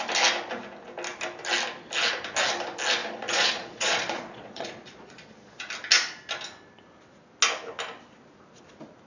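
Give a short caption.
Socket ratchet clicking rapidly as bolts are backed out of a snowblower's auger housing, in several long runs broken by short pauses.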